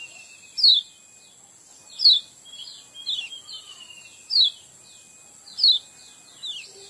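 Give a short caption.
Kecial kuning, a yellow white-eye, calling.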